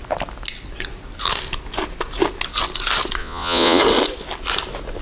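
Close-up eating sounds: biting and chewing with sharp, sticky clicks from soft braised pork trotter. A loud crisp crunch comes about three and a half seconds in, as a raw green vegetable is bitten.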